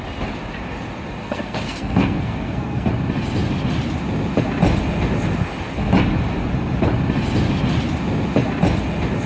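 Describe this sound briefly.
A train running on rails.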